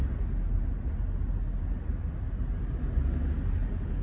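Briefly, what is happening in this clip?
A low, steady outdoor rumble that swells and eases a little, with no distinct events.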